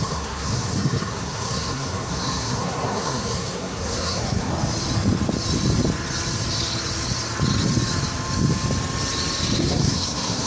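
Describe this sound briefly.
Front driver-side wheel of a Nissan Altima coupe rolling slowly with a steady metallic squeal and scrape, over tyre noise and occasional thumps. The owner traced it to the brake rotor's heat shield rubbing on the rotor after a new wheel hub was fitted.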